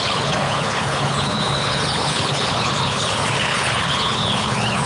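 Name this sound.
ambience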